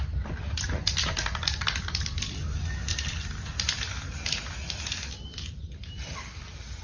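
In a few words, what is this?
spray can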